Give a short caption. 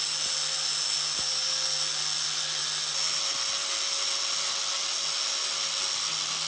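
Angle grinder with an abrasive disc grinding the steel tang of a rusty hunting knife: a steady high hiss of the disc on the metal over the grinder's motor hum.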